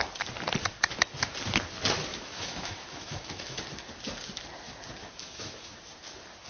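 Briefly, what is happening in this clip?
Hoofbeats of a saddled horse cantering on a straw-bedded arena floor, a quick uneven run of thuds and clicks that thins out and gets quieter as the horse slows.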